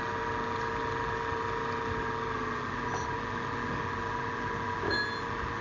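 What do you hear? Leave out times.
Metal lathe running steadily with a constant whine while a metal part is turned.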